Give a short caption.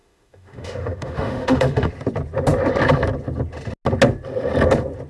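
Sewer inspection camera's push cable being pulled back out of the sewer pipe, clattering and scraping irregularly.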